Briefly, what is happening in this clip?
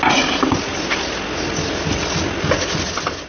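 Hands handling risen yeast dough in a plastic bowl.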